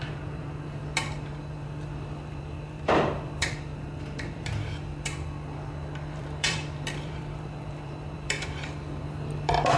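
A knife cutting an omelette on a plate, the blade clinking and scraping against the plate in a string of separate short knocks, the loudest about nine and a half seconds in.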